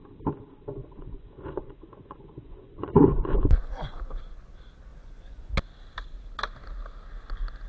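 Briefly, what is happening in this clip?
Skateboard wheels rolling over concrete with steady rolling noise, broken by several sharp clacks of the board striking the ground.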